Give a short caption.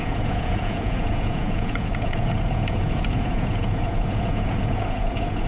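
Steady wind rush and rumble on a buggy-mounted camera's microphone as a kite buggy rolls across sand.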